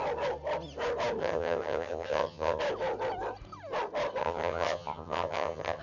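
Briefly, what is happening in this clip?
A small dog whining and whimpering over and over in high, wavering cries.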